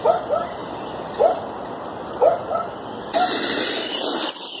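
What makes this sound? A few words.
dog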